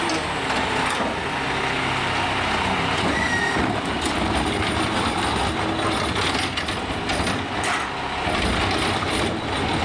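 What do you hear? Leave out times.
Peterbilt McNeilus ZR automated side-loader garbage truck running.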